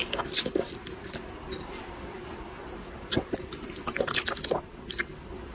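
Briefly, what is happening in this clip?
Small dog biting and chewing leafy greens taken from chopsticks: irregular crisp crunches and wet clicks in bursts.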